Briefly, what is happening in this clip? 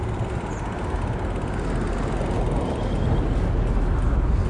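Wind rushing over a chest-mounted camera's microphone during a bicycle ride, mixed with tyre and road noise and a faint steady hum.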